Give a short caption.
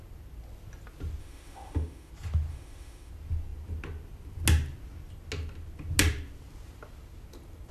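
Irregular small clicks and taps of hand tools and a soldering iron handled against a circuit board during soldering work.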